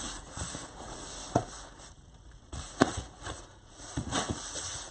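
Flaps of a cardboard shipping box being folded shut by hand: a few light knocks and scrapes of cardboard, the sharpest about three seconds in.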